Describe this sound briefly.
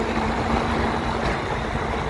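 A vehicle on the move: engine running with road and wind noise rushing over the microphone, swelling and easing in gusts.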